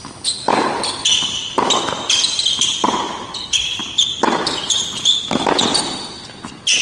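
Tennis rally on a hard court: racket strikes and ball bounces alternating about every half second. Short squeaks of tennis shoes on the court come between them.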